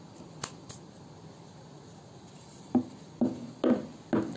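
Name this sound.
rolling pin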